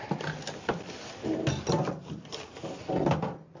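Cardboard packing being pulled out of a shipping box: rustling and scraping with a few sharp knocks.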